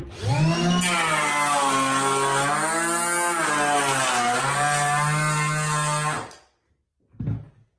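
Makita DKP180 18 V cordless power planer starting up, then its motor and cutter drum running with a steady whine while taking about a 1 mm cut along a hardwood board, with a hiss of cutting from about a second in and the pitch sagging under load in the middle of the pass. It switches off and spins down at about six and a half seconds, followed by a short thud.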